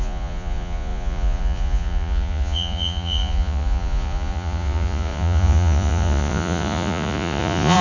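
Low rumble of a concrete mixer truck's diesel engine and passing road traffic, rising in pitch about five seconds in as the truck pulls away. A short horn toot sounds near the end.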